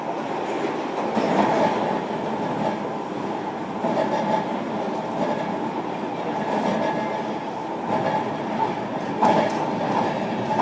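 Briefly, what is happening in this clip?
JR Kyushu 305 series electric train running between stations, heard inside the motor car from above its brake controller: a steady rumble with electrical tones from the drive.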